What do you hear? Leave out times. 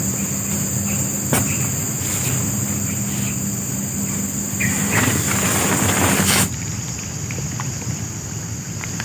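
Steady high-pitched chorus of forest insects, with a few soft rustles and clicks from tent fabric and poles being handled.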